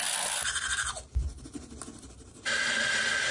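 Teeth being brushed with a toothbrush: a steady scrubbing in two stretches, the second starting near the end.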